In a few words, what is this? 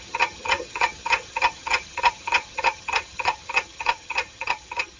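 ticking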